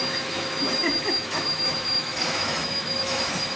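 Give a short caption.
Vacuum cleaner running steadily with a high, even whine over its rushing air noise, its hose nozzle drawn over a cat's fur, giving irregular scratchy strokes.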